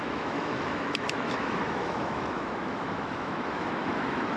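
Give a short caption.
Downtown street traffic heard from a moving bicycle: a steady rush of car engines and tyres that swells and fades as vehicles pass.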